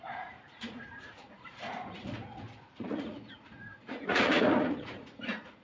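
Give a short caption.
Chickens clucking with low cooing calls, broken by a few sudden loud knocks and rattles.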